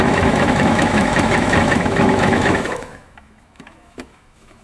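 Electric sewing machine stitching through several thick layers of fabric, running steadily for about three seconds and then stopping; a couple of small clicks follow.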